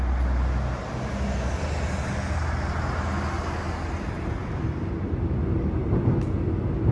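Street traffic noise, with a vehicle's sound swelling and fading about halfway in. From about five or five seconds in, the steady running hum of a Line 1 electric multiple-unit train, heard from inside the passenger car.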